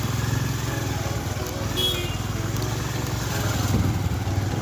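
Motorcycle engine running steadily while riding along a rough dirt road.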